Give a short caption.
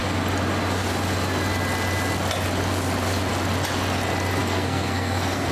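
Steady machinery hum from a barrel plating line, its gear-driven perforated barrels turning in the tanks, under an even wash of splashing and dripping liquid.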